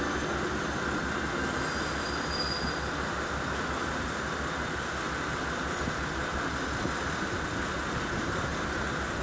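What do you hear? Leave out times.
Diesel engine of a JR West KiHa 40 railcar idling with a steady low throb.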